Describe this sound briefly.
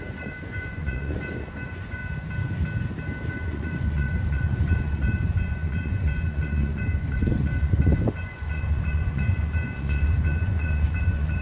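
Freight train covered hoppers and tank cars rolling past at close range: a steady rumble of steel wheels on rail that swells and eases as the cars go by, with repeated knocks from the wheels and a steady high-pitched whine on top.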